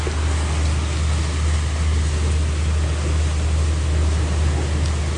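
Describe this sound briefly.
Steady low rumble of wind buffeting the microphone.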